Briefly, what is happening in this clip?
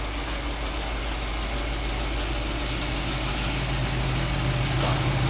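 Locomotive-hauled passenger train passing at speed.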